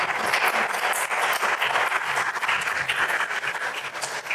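Audience applauding, many hands clapping together, easing off near the end.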